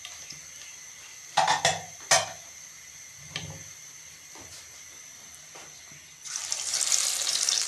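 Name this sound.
deep frying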